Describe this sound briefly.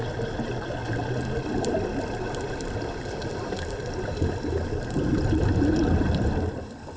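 Underwater sound through a camera housing: a steady low rumble with recurring surges of bubbling and gurgling from a scuba diver's exhalations, and faint scattered clicks.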